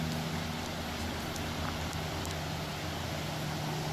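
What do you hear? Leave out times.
Steady rushing of a river running over rapids.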